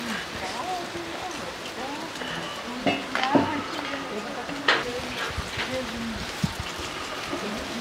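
Free-range hens clucking faintly and intermittently while they forage, with a few sharp clicks near the middle.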